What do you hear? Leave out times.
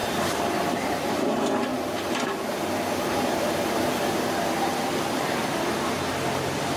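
Steady rushing kitchen background noise.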